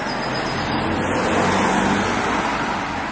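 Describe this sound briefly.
Road traffic.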